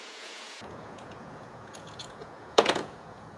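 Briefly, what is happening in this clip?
Hard plastic clicks and knocks of ignition coil connectors being unlatched and the coils handled on top of the engine.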